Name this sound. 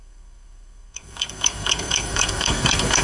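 clock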